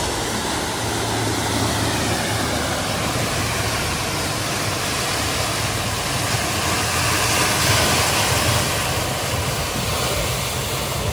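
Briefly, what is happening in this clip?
Sea waves washing and breaking over a rocky, mossy shore, with wind buffeting the microphone as a low rumble.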